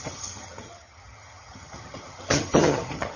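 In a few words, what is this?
ball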